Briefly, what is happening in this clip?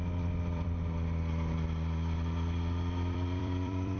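Kawasaki ZX-14R's inline-four through a Yoshimura R77 exhaust, heard close to the silencer while riding. The exhaust note falls and rises again and again as the throttle is rolled off and opened through the bends.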